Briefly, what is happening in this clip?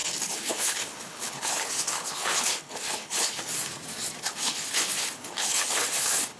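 Paper pages of a handmade ledger-style journal being turned and handled by hand: irregular rustling and rubbing of paper.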